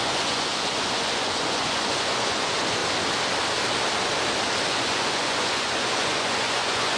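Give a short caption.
Steady rushing noise at the stern of a moving lake boat: the churning propeller wake and air rushing past, with no clear engine note or distinct events.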